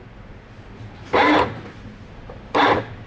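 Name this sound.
sewing machine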